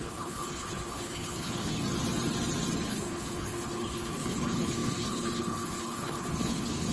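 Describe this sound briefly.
Hydraulic metal scrap baler running: its hydraulic pump and motor hum steadily under load.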